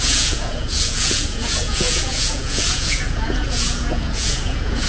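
Cicadas in the trees buzzing in a pulsing high hiss, about two pulses a second, over a low steady rumble.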